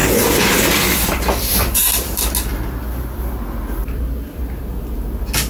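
Handling noise on a workbench as a power supply cable and power button are plugged into a bare Xbox One S motherboard: a rustle at first, then a few sharp clicks, over a steady low hum.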